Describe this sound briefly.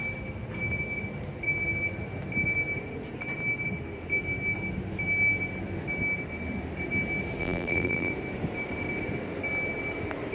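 Volvo FE 300 refuse truck reversing.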